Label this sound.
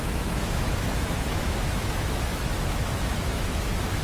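rain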